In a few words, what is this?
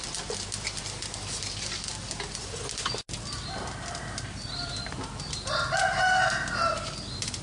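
rooster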